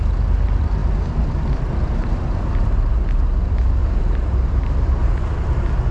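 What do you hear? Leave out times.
Street traffic: a steady rumble of passing road vehicles.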